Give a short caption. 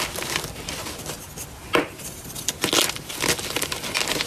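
Crumbly blocks of dyed chalk being snapped and crushed by hand into loose powder: sharp, irregular crunches over a soft, steady crumbling and gritty rustle.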